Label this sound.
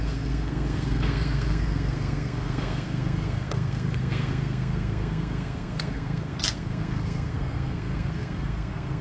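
rumble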